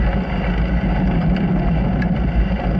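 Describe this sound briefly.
Small off-road vehicle's engine running steadily under way, with no change in speed or revs.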